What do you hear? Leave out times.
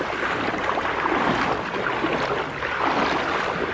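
Floodwater sloshing and splashing with uneven strokes as people wade knee-deep through it, over a steady rush of flowing water.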